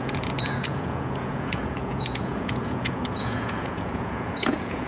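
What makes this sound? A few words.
bird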